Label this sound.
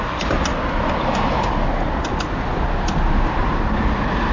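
traffic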